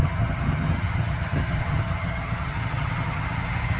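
John Deere 8360R tractor's six-cylinder diesel running steadily under load as it pulls a six-bottom rollover plow through the ground, growing a little fainter as it moves off.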